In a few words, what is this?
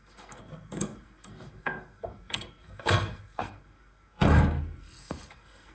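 knock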